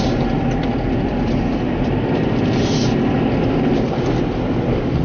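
Steady rumble of a Renault Triber driving on the road, engine and tyre noise together, with a single sharp click near the end.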